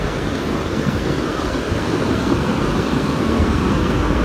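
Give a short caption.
Surf washing onto a sandy beach at low tide, a steady even rush of small waves on a calm sea, with wind rumbling on the microphone.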